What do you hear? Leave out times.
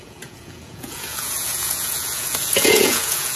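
Chicken and vegetables sizzling in a frying pan, growing louder.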